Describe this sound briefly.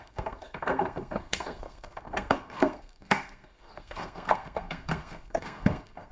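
Copper pipe manifold knocking and clattering against the bottom of a plastic fermenting bucket as it is pushed into place by hand: a run of irregular knocks with a hollow ring from the bucket.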